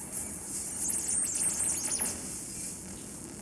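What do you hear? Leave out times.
Experimental noise performance: very high-pitched squeals and squeaks that warble and glide up and down over a hiss.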